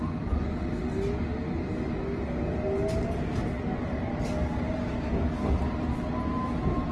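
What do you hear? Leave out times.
London Underground S8 Stock train at a station: a quick run of door-closing beeps.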